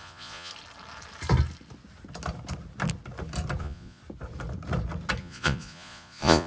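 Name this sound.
drain pipe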